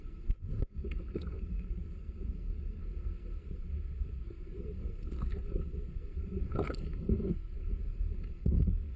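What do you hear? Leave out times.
Muffled underwater rumble picked up by a submerged camera.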